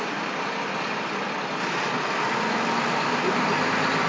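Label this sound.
diesel railcar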